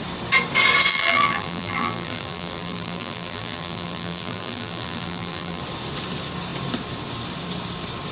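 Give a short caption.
Steady hiss of an Ooni pizza oven's gas burner flame.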